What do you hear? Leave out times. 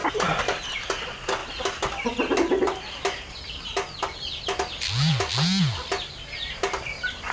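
Chickens clucking, with scattered short clicks and scratches.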